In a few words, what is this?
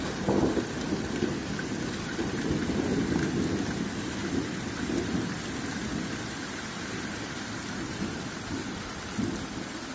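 hailstorm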